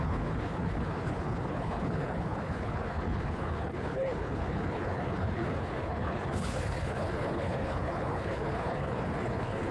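Parked Scania L113CRL diesel buses idling steadily, with a sudden sharp hiss of compressed air released about six and a half seconds in that fades over a second.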